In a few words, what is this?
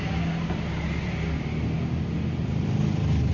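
vehicle engine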